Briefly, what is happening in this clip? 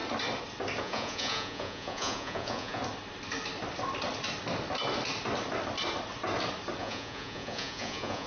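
Wire whisk beating egg into thick choux pastry dough in a stainless steel saucepan: a fast, uneven run of metal clinks and scrapes against the pan, with sharper knocks now and then.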